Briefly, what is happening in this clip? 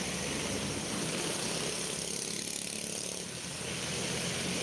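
Busy city street traffic: the engines of cars, jeepneys and motorcycles running close by, a steady dense rumble with no single standout event.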